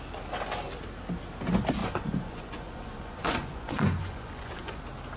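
Handling knocks and clicks at a car's rear door and wheel arch: a cluster of small knocks, then one sharp knock about four seconds in, as the door is worked and the panel wiped down.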